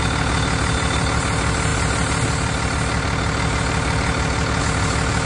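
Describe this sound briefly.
1999 Cummins ISB 5.9 inline-six turbo diesel running at raised revs.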